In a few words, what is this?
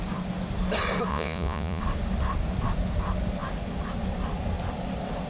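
cough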